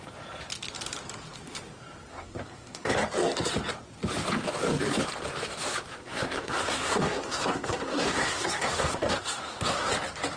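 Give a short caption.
Scissors slitting the packing tape on a small cardboard box, with tape tearing and cardboard scraping and rustling in irregular bursts, broken by a couple of short pauses.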